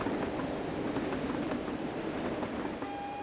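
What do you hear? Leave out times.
A diesel-hauled train approaching.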